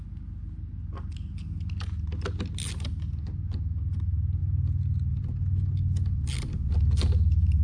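Red plastic battery terminal cover being flexed and pressed into place by hand, with creaks and small clicks. Under it runs a steady low hum that grows louder near the end.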